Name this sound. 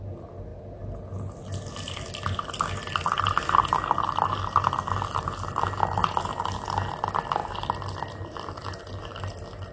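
pouring liquid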